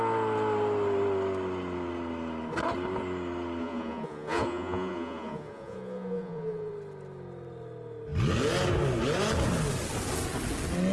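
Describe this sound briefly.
Ferrari 488 Pista's twin-turbo V8 through a Fabspeed Valvetronic dual-tone exhaust with sport catalytic converters, accelerating hard with rising pitch.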